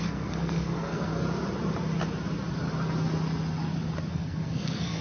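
A motor running at a steady low hum, with a few faint clicks over it.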